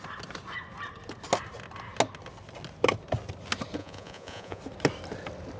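Car interior plastic trim being worked loose by hand: irregular sharp clicks and knocks of plastic panels and clips, the loudest about two, three and five seconds in, as a stubborn panel is pulled free.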